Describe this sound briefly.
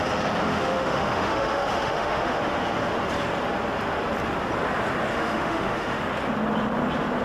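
City buses passing on a street, with engines running and traffic noise.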